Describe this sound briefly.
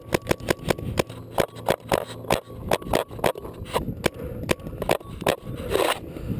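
Rapid paintball fire.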